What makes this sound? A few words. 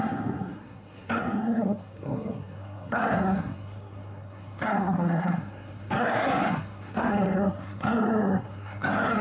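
dog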